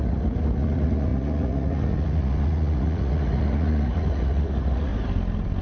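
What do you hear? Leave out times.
2007 Yamaha YZF-R1's inline-four engine and exhaust running while riding in slow traffic.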